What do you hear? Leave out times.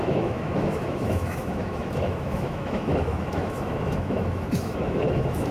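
Running noise inside a Keihan Main Line train's passenger car at speed.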